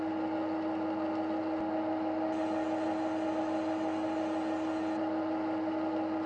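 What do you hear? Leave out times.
Simulated CNC lathe machining sound: a steady, even-pitched spindle hum.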